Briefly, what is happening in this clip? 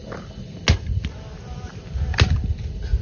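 Wood being chopped for a campfire.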